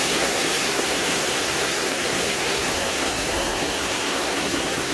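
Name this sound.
running water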